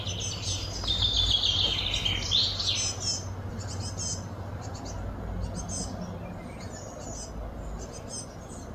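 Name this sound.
bird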